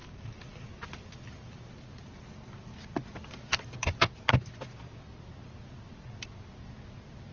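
Handling knocks from an electric crepe maker pan: several sharp clacks bunched around the middle as the pan is turned over above a steel tray to drop the crepe, with one more small tick near the end. A low steady hum runs underneath.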